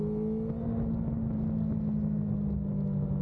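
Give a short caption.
Suzuki GSX-S1000GX's inline-four engine running under way.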